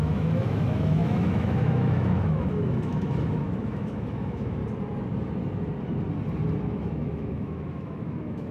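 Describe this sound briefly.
Cabin sound of a MAN Lion's Classic city bus under way: the ZF Ecomat 6HP504C automatic gearbox whines over the low running of the MAN E2876 CNG engine and road noise. The whine rises as the bus speeds up, sinks as it slows.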